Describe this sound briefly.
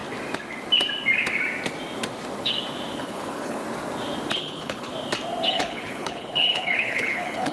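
Sharp slaps at irregular intervals, the loudest sounds, from quilts being beaten over balcony rails, over birds repeating a short chirping phrase.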